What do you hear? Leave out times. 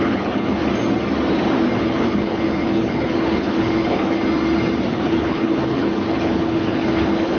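B&M inverted roller coaster train climbing its chain lift hill: a steady, loud mechanical rattle from the lift chain, with a constant hum.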